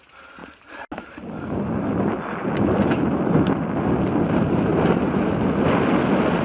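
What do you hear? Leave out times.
Wind rushing over a helmet-mounted camera's microphone, mixed with the tyre and trail noise of a 29er hardtail mountain bike riding fast on dirt singletrack.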